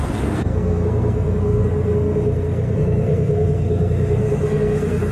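Wind noise on the microphone for about a second, then a KiHa 183 series Aso Boy! diesel railcar running at the platform: a steady low engine hum with a steady mid-pitched whine above it.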